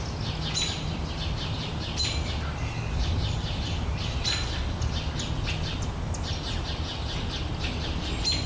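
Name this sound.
bird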